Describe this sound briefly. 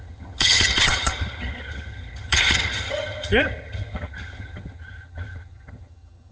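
Airsoft gun firing.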